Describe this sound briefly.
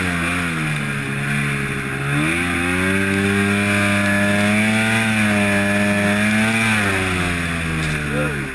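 Arctic Cat 700 snowmobile's two-stroke engine running hard through deep powder. Its pitch sags and climbs back several times as the throttle eases and opens again.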